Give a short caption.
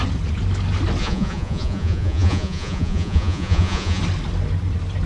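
A boat's engine running steadily with a low hum, under wind buffeting the microphone and the wash of water against the hull.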